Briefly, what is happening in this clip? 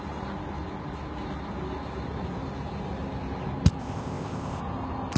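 Steady low rumble of vehicle engines.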